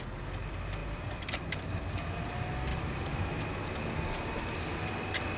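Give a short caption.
Car engine and tyre noise heard from inside the cabin as the car accelerates out of a roundabout.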